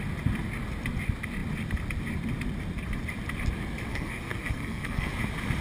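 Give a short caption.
Surf washing onto a sandy beach, with wind on the microphone.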